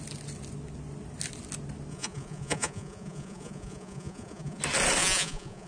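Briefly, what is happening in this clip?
A cordless impact wrench fired in short bursts on the variator nut of a Piaggio Vespa S50's belt drive.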